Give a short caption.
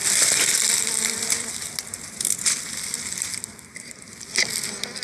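Honeybees buzzing at the hive entrance as it is being narrowed by hand.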